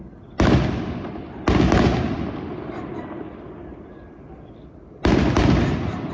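Aerial fireworks bursting overhead: a sharp bang, a quick double bang about a second later, and another double bang near the end, each echoing away over a few seconds.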